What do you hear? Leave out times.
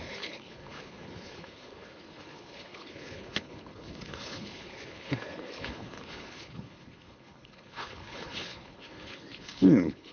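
Gloved hands and a hand digger working loose soil and turf in a dug hole.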